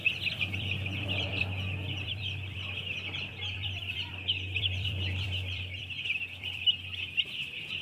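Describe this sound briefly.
A flock of three-day-old broiler chicks peeping continuously, a dense chorus of many short high cheeps overlapping, over a low steady hum.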